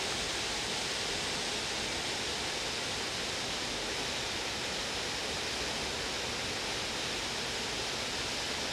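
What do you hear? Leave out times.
Trevi Fountain's cascades pouring over its rocks into the basin: a steady, unbroken rush of falling water.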